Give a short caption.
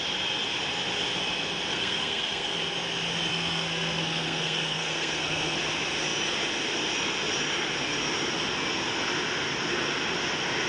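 Jet engines of a taxiing Airbus A320-family airliner.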